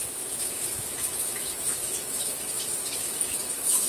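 Sink faucet running steadily as paint-covered fingers are rinsed under it; the water cuts off at the end.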